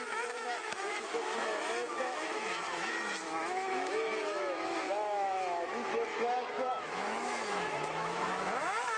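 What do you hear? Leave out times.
Several Supersprint autocross buggies racing on a dirt track, a pack of engines revving up and down through the corners, the pitch rising and falling as the cars accelerate and lift.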